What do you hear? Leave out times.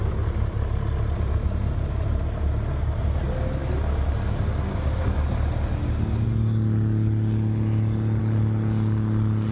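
Scania pulling truck's diesel engine running hard and rough.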